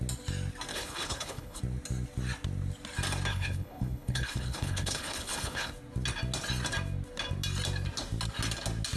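Spatula scraping and clinking against a frying pan as minced chicken and peppers are stir-fried, with sizzling underneath. The pan is also shaken on the stove partway through.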